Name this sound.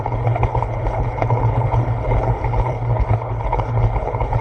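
wind noise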